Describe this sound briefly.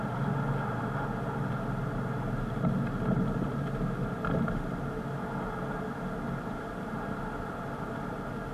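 Car engine humming steadily with tyre and road noise as the car drives along at an even speed.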